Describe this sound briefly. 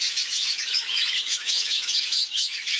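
Many budgerigars chattering and squawking at once in an aviary, a dense, unbroken din of high chirps.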